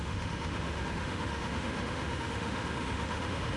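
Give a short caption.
Small vintage tractor engine running steadily while pulling a plow, growing gradually louder as the tractor draws near.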